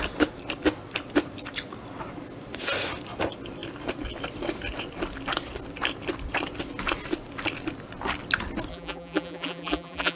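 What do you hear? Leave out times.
Close-miked chewing of a mouthful of kimchi fried rice and kimchi.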